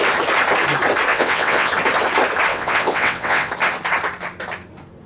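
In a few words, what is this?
applause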